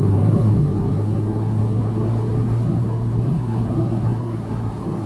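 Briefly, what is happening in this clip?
BMW R nineT's 1170 cc air/oil-cooled boxer twin running at a steady cruise.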